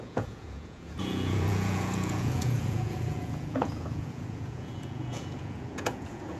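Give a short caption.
Sharp clicks and knocks of a new scooter battery being seated in its plastic battery box and a screwdriver working the terminal screw.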